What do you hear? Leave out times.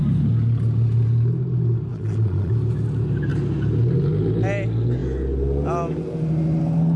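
Performance car engines at a car meet: a deep exhaust note running steadily, blipped several times so the pitch sweeps up and falls back.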